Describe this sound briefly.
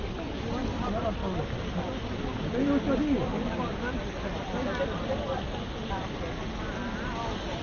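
Water from a large marble fountain's jets splashing steadily into its basin, under the indistinct chatter of a crowd.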